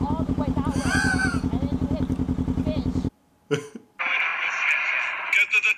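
Motorcycle engine idling with a fast, even pulse under faint conversation; it cuts out abruptly a little over three seconds in. Brief talk and a steady hiss with a high tone follow.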